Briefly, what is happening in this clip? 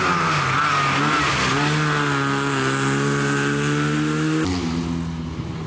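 Rally car engines revving hard through a tight corner, several cars one after another. The pitch climbs and drops again and again with throttle and gear changes, over tyre noise on the wet tarmac, and the sound switches abruptly from one car to the next at the cuts.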